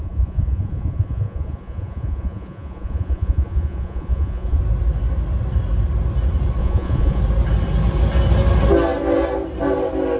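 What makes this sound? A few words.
train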